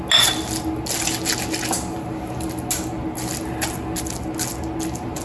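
Metal potato masher pressing soft cooked carrots in a glass bowl: repeated soft, squishy strokes, with one sharp clink of the masher against the glass shortly after the start.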